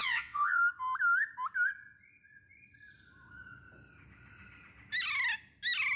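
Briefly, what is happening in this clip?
Masked laughingthrush singing in bouts: loud runs of rapid, sharply falling whistled notes, with softer chattering notes between the runs and short pauses.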